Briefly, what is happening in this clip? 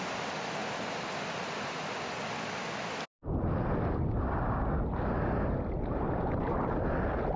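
Ocean surf washing steadily onto the beach.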